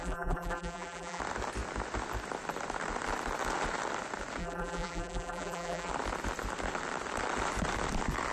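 Steady rain falling on the lake surface, a dense hiss of many small drop ticks, with a few louder close knocks near the end.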